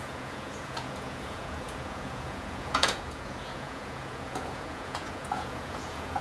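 Dried red chilli and sugar frying in hot oil in a non-stick kadai: a faint steady sizzle with scattered small pops and ticks, the sharpest about three seconds in.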